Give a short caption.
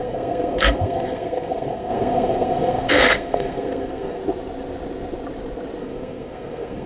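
Muffled underwater ambience picked up by a camera in a waterproof housing: a steady low hum.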